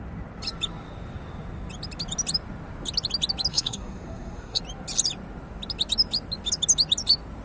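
European goldfinch singing: repeated short bursts of rapid, high twittering, with brief pauses between phrases.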